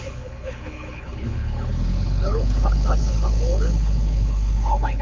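A golf cart drives past close by, its motor giving a low, steady drone that swells about one and a half seconds in and falls away near the end. Faint voices and laughter sound over it.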